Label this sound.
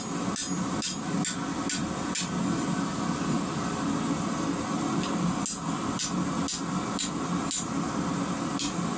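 hammer on anvil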